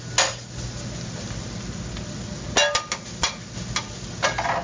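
Meat and tortillas sizzling on a steel flat-top griddle over a steady low hum, with a few sharp metallic clacks of a metal spatula chopping and scraping against the griddle, several of them bunched around three seconds in.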